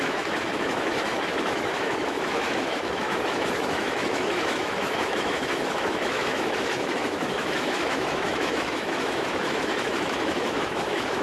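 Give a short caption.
Steel passenger coach rolling along the track: a steady rumble of wheels on rail with the clickety-clack of the wheels over rail joints.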